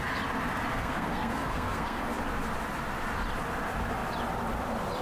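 A small bird chirping repeatedly in short, high, downward-sliding notes, about one a second, over a steady background hiss and low rumble.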